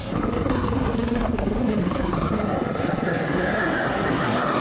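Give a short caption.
Firefighting helicopter running, with a siren wailing over it: one slow rise and long fall in pitch.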